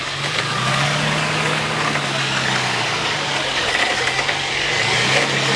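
Engine of a mud-covered off-road 4x4 running under load, its revs rising and falling a little at several points, over a steady rushing noise. The sound cuts in after a brief moment of silence at the very start.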